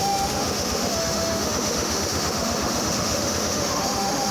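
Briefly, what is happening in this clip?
Small diesel engine of a shallow-machine irrigation pump running steadily with a fast, even chug, while water gushes out of the pump's outlet in a thick jet.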